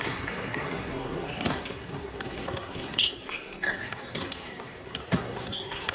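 Table tennis ball clicking off rackets and bouncing on the table in a doubles rally: a string of sharp, irregularly spaced clicks starting about two seconds in, over a faint steady hum of the hall.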